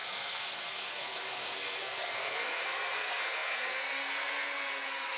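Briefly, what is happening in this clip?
Shop vacuum hooked to the dust port of an Evolution R255 SMS sliding mitre saw, running with a loud steady hiss, with a few light clicks from the saw being handled.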